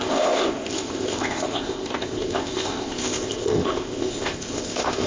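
A person chewing with soft wet mouth sounds, and small sticky clicks as fried naem chicken wings are pulled apart by hand; one sharper click about three and a half seconds in.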